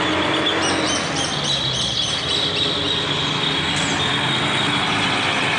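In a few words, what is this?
birds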